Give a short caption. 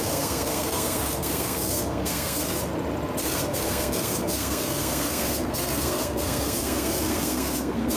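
Gravity-feed paint spray gun hissing as compressed air atomises paint onto a car body, the hiss cutting out briefly several times as the trigger is released, over a steady low rumble.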